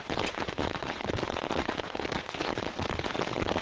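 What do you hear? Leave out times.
Rain falling on a tarp shelter overhead: a dense, uneven stream of small drop taps.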